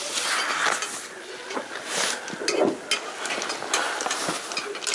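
Rusty iron safety chain clinking and rattling against the rock as a gloved hand grips and pulls on it, mixed with scuffs and rustling of the climber moving on the granite. A sharper, louder clack comes about three seconds in.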